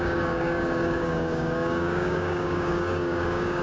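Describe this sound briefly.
Ski-Doo snowmobile engine running steadily at riding speed. Its pitch eases off and picks up again a couple of times as the throttle is worked.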